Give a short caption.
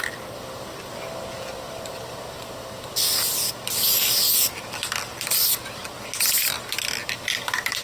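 Aerosol spray-paint can hissing in many short bursts as long black strokes are sprayed onto canvas.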